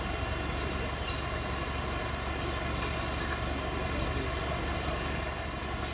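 Cicadas droning in a steady, high-pitched tone that does not break, over a low steady rumble.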